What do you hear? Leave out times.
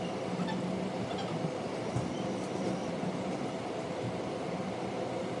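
Running noise inside an R160B subway car travelling through a tunnel: a steady rumble of wheels on rail with a low hum, and faint high wheel squeals that come and go.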